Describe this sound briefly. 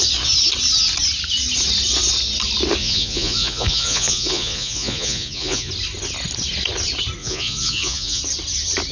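Close-up eating sounds: wet lip smacks, chewing and fingers working rice and liver curry on a banana leaf, in sharp short clicks. Constant high chirping runs underneath.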